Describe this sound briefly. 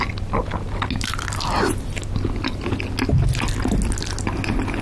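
A person biting and chewing crispy breaded chicken schnitzel close to the microphone: irregular crisp crunches, with several louder spells of biting.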